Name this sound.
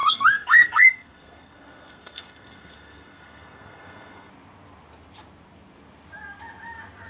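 songbird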